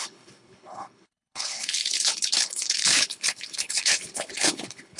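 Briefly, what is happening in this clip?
A trading-card pack wrapper torn open with one sharp rip.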